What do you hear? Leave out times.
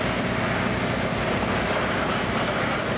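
Tracked demolition excavator's diesel engine running steadily under load while its hydraulic shear crunches and tears through concrete and steel, with metal clanking and scraping throughout.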